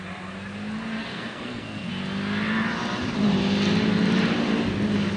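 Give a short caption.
Rally car engine approaching on a gravel stage, getting steadily louder as it revs up and down through a corner, with gravel and dust hissing from the tyres.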